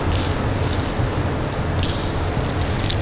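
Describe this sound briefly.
Light rustling and scattered soft clicks of a cloak's rolled flax strands knocking together as it is draped over a man's shoulders and straightened, over a steady low room hum.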